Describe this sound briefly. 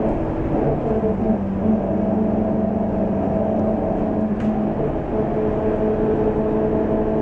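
Scania K230UB city bus's five-cylinder diesel engine and drivetrain droning steadily at cruising speed, heard from inside the passenger cabin, with road and tyre noise beneath.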